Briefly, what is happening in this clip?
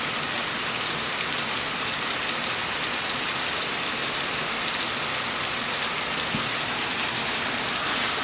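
Heavy rain falling steadily, an even, continuous hiss of rainfall with no single drops standing out.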